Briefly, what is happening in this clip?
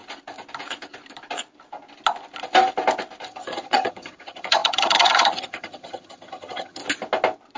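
Metal hand tools and drum-brake parts clinking and scraping against each other and on a concrete floor during a rear drum brake job.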